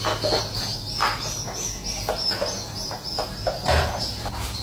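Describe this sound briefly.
Mop strokes swishing over a tiled floor, several times.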